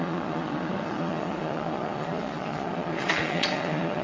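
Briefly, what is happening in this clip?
Steady low room hum, like a fan or air conditioner running.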